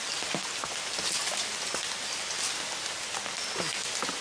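Water splashing and pattering at the bank as a hooked fish thrashes at the surface, in many small irregular splashes over a steady hiss.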